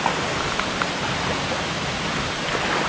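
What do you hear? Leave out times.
Steady rush of a shallow stream flowing over rocks, with a few brief ticks now and then.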